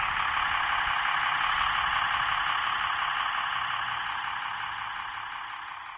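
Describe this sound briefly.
Servonaut SM3 sound module in an RC Mercedes-Benz Unimog 406 crawler playing a simulated diesel engine through its small speaker, revving up and down with the throttle.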